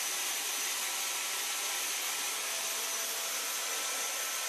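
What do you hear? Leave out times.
Vacuum cleaner motor running on about 335 volts from a variac, a loud steady high whine.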